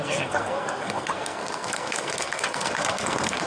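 Audience applause that starts about one and a half seconds in and thickens into a run of irregular claps, over voices in the crowd.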